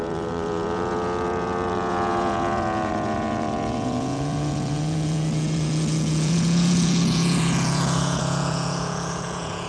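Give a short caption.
A T-6 Texan–type single-engine propeller plane's engine opening up for takeoff.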